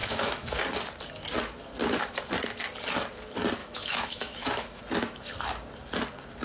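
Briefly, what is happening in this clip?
Hard clear ice cubes being bitten and crunched between the teeth, close to the microphone.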